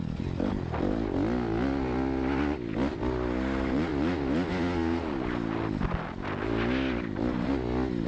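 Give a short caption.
Dirt bike engine revving up and down continually as it is ridden, with frequent knocks and clatter from the bike working over rocky ground.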